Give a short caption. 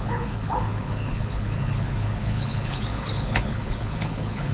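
Near-quiet background: a faint steady low hum, with scattered small clicks and a few faint short chirps.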